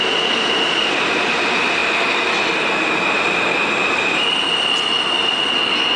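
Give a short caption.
New York City subway train pulling into a station and slowing along the platform: a steady loud rumble of wheels on rail.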